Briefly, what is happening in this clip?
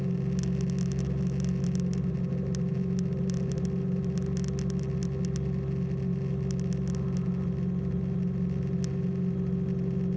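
Light aircraft's piston engine and propeller droning steadily at constant power, heard in the cockpit.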